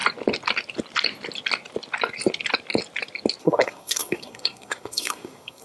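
Close-miked chewing of raw tuna sashimi: a run of soft, wet mouth clicks and smacks that thins out near the end.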